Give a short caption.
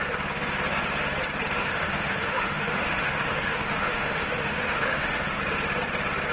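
Small stationary petrol engine running steadily at a constant speed.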